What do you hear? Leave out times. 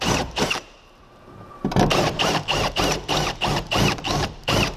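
Cordless drill turning a step bit in a punched hole in a van's sheet-metal roof, deburring the edge with light pressure.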